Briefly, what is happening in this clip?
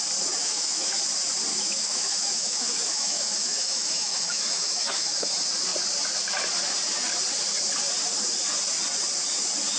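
A steady, high-pitched drone of insects.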